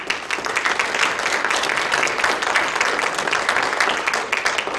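Audience applause: many hands clapping in a dense, steady patter, breaking out all at once.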